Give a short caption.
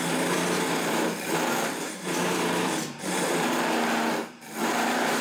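Electric wood lathe running while a hand-held turning tool cuts a spinning wooden spindle: a steady motor hum under a rough scraping of tool on wood. The cutting comes and goes as the tool is lifted and set back.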